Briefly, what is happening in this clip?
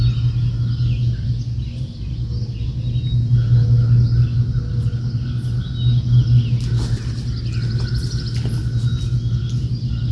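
Riverside outdoor ambience.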